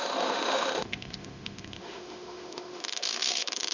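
A hand file rasping against a small painted metal jig head for about a second, then a quiet stretch with a faint hum, then a quick run of short scraping strokes near the end.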